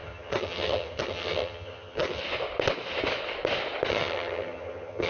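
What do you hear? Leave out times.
Semi-automatic pistol shots fired in quick strings at a practical shooting stage.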